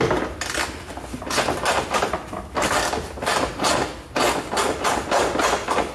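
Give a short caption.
Hand tools working on a scooter's rear plastic bodywork: runs of quick clicking, rattling and scraping as screws are worked.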